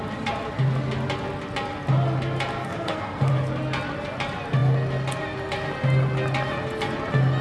Köln, Deutschland - Straßenmusiker
Türkisch klingende Straßenmusiker. / Turkish sounding buskers.